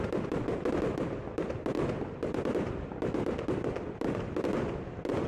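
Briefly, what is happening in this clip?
A fireworks barrage: rapid, overlapping bangs and crackling with no break, starting suddenly and staying loud throughout.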